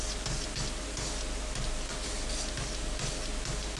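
Stylus tapping on a drawing tablet while handwriting: irregular light clicks, about three a second, as the pen touches down for each stroke.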